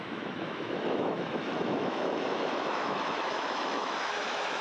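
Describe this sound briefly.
KLM Boeing 747-400's four jet engines running loud as the airliner touches down and rolls out along the runway.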